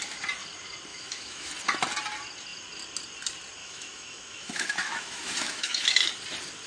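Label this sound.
object handling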